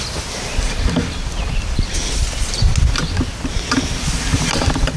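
Wood fire crackling in a cinder-block smoker firebox: irregular sharp pops and snaps, the loudest near the end, over a low rumble.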